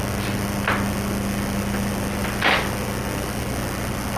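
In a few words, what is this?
room tone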